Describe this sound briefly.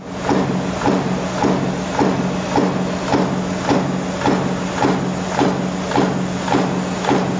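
A 110-ton SINO mechanical stamping press running a progressive die at 100 strokes a minute.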